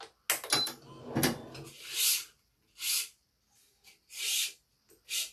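A badminton racket being strung with Yonex BG80 string: a few clicks and knocks, then four short swishes of string being drawn through the frame, each about half a second long and roughly a second apart.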